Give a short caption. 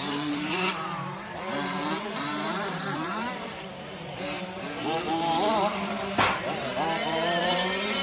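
Several radio-controlled 4WD short-course trucks racing on a dirt track, their motors rising and falling in pitch as they accelerate and slow for corners. A few sharp knocks cut through.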